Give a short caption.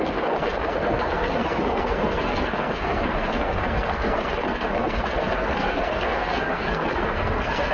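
Fat tyres of a kick scooter rolling over packed snow, a steady rolling rumble with no break.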